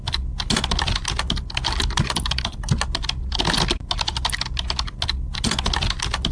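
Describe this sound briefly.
Fast typing on a computer keyboard: a quick, steady stream of key clicks with a few short pauses.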